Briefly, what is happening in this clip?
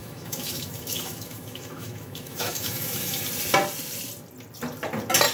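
Kitchen work: scattered knocks and clatters of dishes and utensils over a steady low hum.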